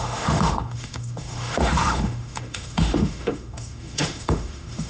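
Wooden spoon beating thick Haitian cornmeal (mayi moulen) in a pot: soft wet stirring with irregular clicks and knocks of the spoon against the pot, a handful of them a second or so apart.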